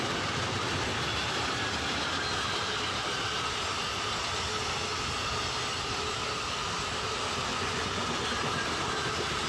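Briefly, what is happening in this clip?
Long freight train of container and tank-container wagons rolling past on the track.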